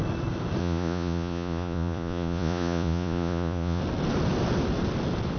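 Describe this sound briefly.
Onboard sound of an FT Flier RC plane's electric motor and propeller in flight: a steady hum with a faint high whine, half buried in heavy wind rush on the camera's microphone.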